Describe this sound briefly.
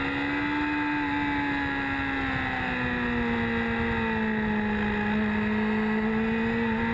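Motorcycle engine heard from the rider's own bike at canyon riding speed, its revs dropping and climbing as it brakes into and drives out of the bends, with a steady rush of wind and road noise underneath.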